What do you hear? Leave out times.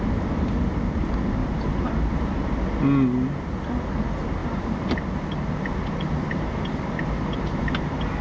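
Road and engine rumble inside a moving car.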